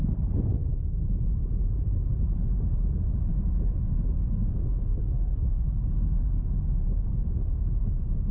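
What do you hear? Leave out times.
Loud, steady drone of a small jump plane's engine and propeller, mixed with wind rushing in through the open side door, heard from inside the cabin.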